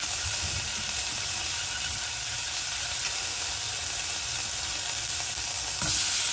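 Oil sizzling steadily in a nonstick pot, frying onions, green chillies and curry leaves. About six seconds in it gets suddenly louder as a spoon drops a piece of young jackfruit into the hot oil.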